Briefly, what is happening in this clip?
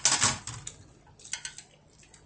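Metal spoon clicking and scraping against a plastic children's plate in irregular short taps, as a child scoops up the last of his food.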